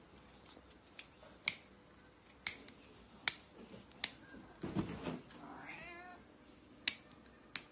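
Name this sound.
cat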